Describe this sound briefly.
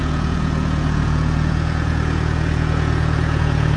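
A 2012 New Holland T6040 tractor's four-cylinder diesel engine running steadily as it pulls a two-furrow mounted plough through the soil. The low engine hum grows slowly louder.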